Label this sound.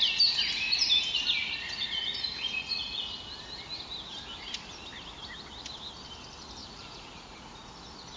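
birds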